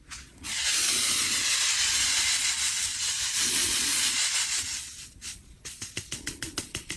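Resin diamond-painting drills being shaken in a plastic sorting tray. They make a steady rattling hiss for about four seconds as they slide into the tray's grooves and line up. Near the end comes a quick run of light clicks, about seven a second, as the tray is jiggled.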